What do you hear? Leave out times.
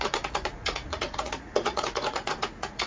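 Typing on an IBM 5251 beam spring keyboard.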